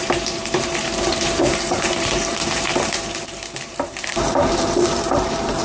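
Curry leaves, split dal and dried red chillies frying in hot oil in a nonstick pan, sizzling and crackling steadily, while a wooden spatula stirs them and knocks against the pan a few times.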